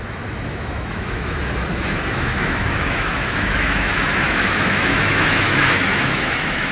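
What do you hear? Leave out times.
A city bus and a car drive past on a wet street, their tyres hissing on the wet road.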